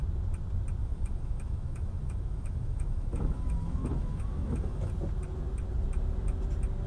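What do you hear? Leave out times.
Car turn-signal indicator ticking steadily inside the cabin, over the low rumble of the car's engine in stop-and-go traffic.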